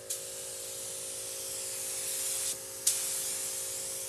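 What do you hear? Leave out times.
Gravity-feed paint spray gun spraying.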